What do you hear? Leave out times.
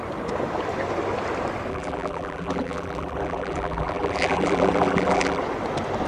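Sea waves washing steadily onto a sandy shore, swelling and easing.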